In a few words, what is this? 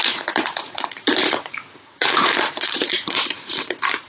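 crinkling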